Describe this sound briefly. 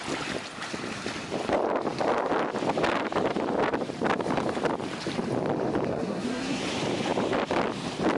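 Wind buffeting the microphone over small sea waves washing ashore.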